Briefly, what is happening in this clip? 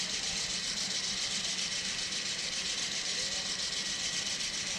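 Steady mechanical drone, like an idling engine, with indistinct voices murmuring underneath.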